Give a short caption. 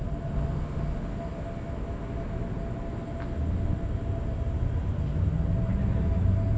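Car engine running with a low rumble and road noise as the car rolls slowly.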